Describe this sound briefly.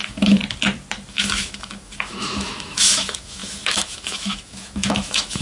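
Folded paper rustling and crinkling as fingers press down and flatten a squash fold through several thick layers of the sheet, with a few sharper crackles in among the softer rustles.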